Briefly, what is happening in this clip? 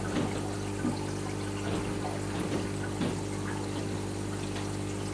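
Reef aquarium's water circulation running: water trickling and pouring over a steady hum.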